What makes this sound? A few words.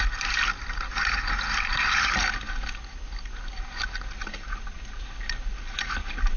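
tree branches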